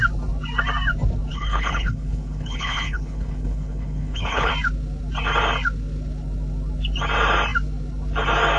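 Barn owl giving a series of short, raspy, hiss-like calls, about one a second, over a steady low electrical hum.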